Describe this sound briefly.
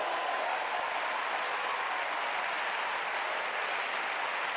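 Tennis ball struck by rackets and bouncing on the court during a rally.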